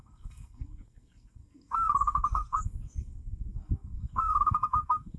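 Zebra dove (perkutut) singing: two rapid trills of staccato notes, the first about one and a half seconds in and the second about two and a half seconds later, each under a second long. A fainter trill comes at the start, and a low rumble runs underneath.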